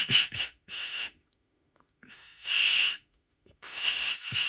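Breathy puffs of air blown into a small metal Billet Spin keychain whistle: two short blows, a longer one, then a long blow near the end. Each is a hiss with only a faint airy tone, not a clear whistle, because the blower has not yet found the technique.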